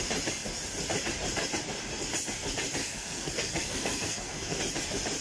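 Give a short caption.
Freight train of open gondola wagons rolling past, the wheels clattering over rail joints in a steady repeating clickety-clack over a constant rushing hiss.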